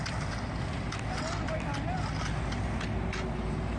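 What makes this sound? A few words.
engine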